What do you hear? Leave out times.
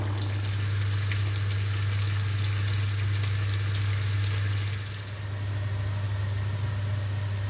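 Chicken and potato curry sizzling and crackling in a pan on the hob over a steady low hum.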